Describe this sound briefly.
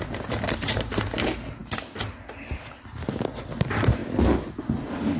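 Paper being folded and creased by hand, crackling and rustling in irregular bursts.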